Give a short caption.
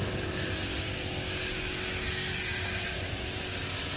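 Steady low rumble with a faint steady hum, like background machinery or a fan running.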